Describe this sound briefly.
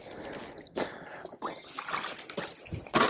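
Sloshing in icy swamp water with broken plates of thin ice knocking and scraping, and a few sharp clicks and cracks along the way.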